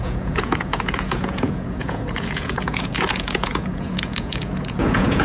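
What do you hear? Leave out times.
Irregular light clicks and crinkles from snack packets being picked up and set down on a desk, mixed with computer keyboard typing.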